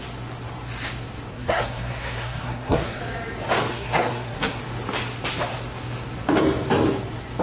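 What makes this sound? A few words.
room tone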